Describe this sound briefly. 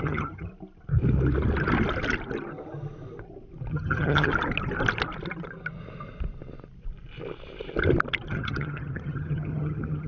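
A scuba diver's regulator breathing underwater.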